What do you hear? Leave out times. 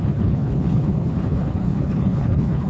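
Steady cabin noise of a Boeing 747-400 in flight: a deep, even rumble of airflow and engines, with a few faint ticks.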